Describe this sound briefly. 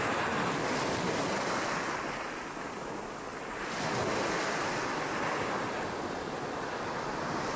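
Small Gulf of Mexico waves breaking and washing up a sandy beach.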